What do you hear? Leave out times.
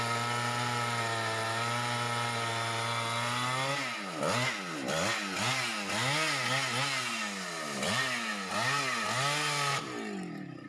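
Husqvarna 395 XP two-stroke chainsaw held at full throttle as it cuts through a tamarind log.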